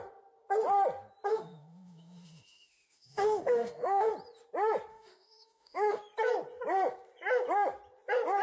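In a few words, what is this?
dog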